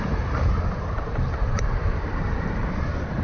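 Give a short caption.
Cars passing one after another on a country road, about four of them, their tyre and engine noise swelling and fading.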